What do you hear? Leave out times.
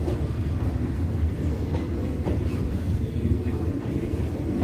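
Passenger train rolling slowly along a station platform, heard from an open carriage window: a steady rumble of wheels on the track.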